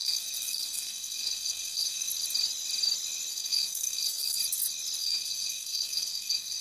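Crickets chirping in a steady high-pitched chorus, pulsing a few times a second, with a thin higher hiss that swells twice.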